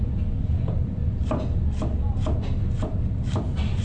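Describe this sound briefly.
A large kitchen knife slicing a head of cabbage against a cutting surface.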